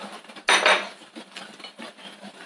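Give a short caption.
Wooden spatula stirring a fish curry in an earthenware clay pot, knocking and scraping against the pot's sides in many small irregular clacks.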